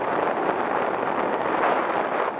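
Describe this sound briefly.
Skywalker V6 FPV plane in flight, heard from its onboard camera: a steady rush of airflow and propeller noise.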